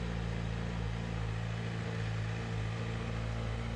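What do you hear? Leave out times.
Stock 2024 Suzuki GSX-R 1000's inline-four engine idling steadily through its factory exhaust, with no revving.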